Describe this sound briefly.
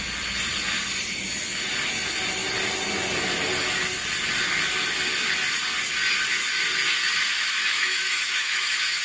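Electric arc welding on steel.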